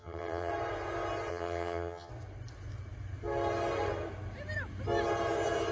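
Norfolk Southern diesel locomotive's multi-chime air horn sounding the grade-crossing signal: a long blast, a short one, then a final long one, over a steady low rumble of the approaching train.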